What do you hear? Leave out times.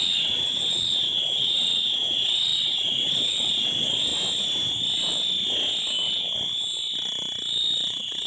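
Fire alarms sounding together.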